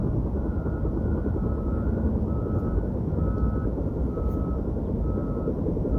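Distant construction machines' reversing alarms beeping steadily, two beepers at slightly different pitches overlapping, over a low rumble of engines.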